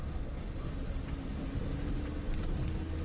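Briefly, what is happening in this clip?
The 1966 DKW-Vemag Belcar's three-cylinder two-stroke engine, heard from inside the cabin while driving, running with a steady drone.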